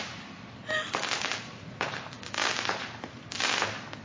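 Consumer fireworks going off in the neighbourhood: four bursts of bangs and crackle spread over a few seconds, each dying away within about half a second.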